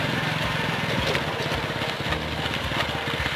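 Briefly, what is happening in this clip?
A motor vehicle's engine running steadily while driving along a rough gravel track.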